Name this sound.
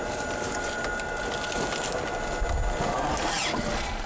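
RC crawler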